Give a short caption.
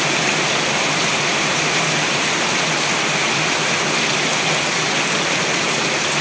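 Heavy rain falling on the leaves of dense shrubs and trees, a steady, even hiss of countless drops that does not let up.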